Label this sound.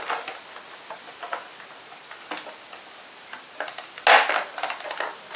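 plastic parts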